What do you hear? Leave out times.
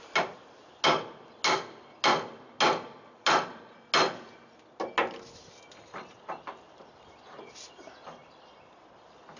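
Clinks of metal parts being handled.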